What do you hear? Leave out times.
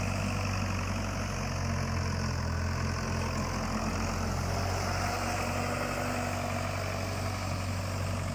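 Weatherill 8H loading shovel's 1960s Ford engine running steadily at idle.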